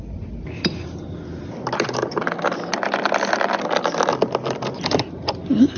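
Driver turning out the bolt inside the door-handle recess of a Toyota Land Cruiser 100 series door panel: a single click about half a second in, then a run of rapid small clicks for about three seconds.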